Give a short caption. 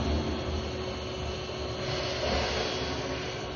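Thermwood 5-axis CNC router running, its gantry and head travelling: a steady mechanical whir that swells and eases as the axes move.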